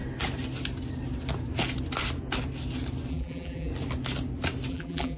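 An oracle card deck being shuffled by hand: faint, irregular card riffles and taps, with one sharper click a little after one and a half seconds in.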